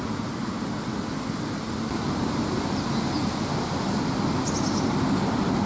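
Steady outdoor ambience: a low rumbling hum with hiss, and a few faint high chirps about three seconds in and again about five seconds in.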